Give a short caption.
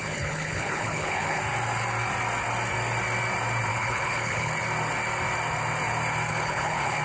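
Small 12 V electric oil pump running continuously with a steady high-pitched whine and a motor buzz.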